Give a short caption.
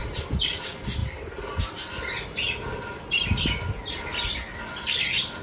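A flock of budgerigars chattering with continuous short chirps and squawks.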